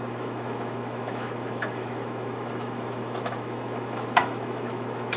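Spatula knocking and clicking against the side of a metal cooking pot as rice is stirred: a few scattered sharp knocks, the loudest about four seconds in.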